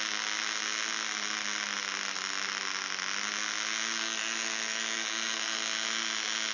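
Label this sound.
model engine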